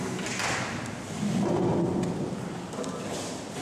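Microphone handling noise as a microphone stand is grabbed and adjusted: a short rustle, then a dull bump about one and a half seconds in, and a smaller knock near the end.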